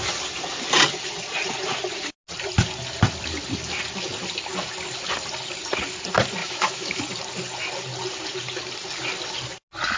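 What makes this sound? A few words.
pouring soil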